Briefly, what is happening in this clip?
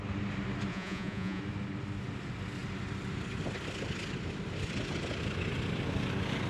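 Two riding lawn mowers, an MTD and a Craftsman, running steadily as they cut grass.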